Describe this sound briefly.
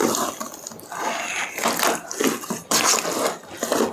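A hand kneading and squeezing a cloth soaked in wet wall-putty slurry in a plastic bucket, making irregular wet squelching and crumpling sounds.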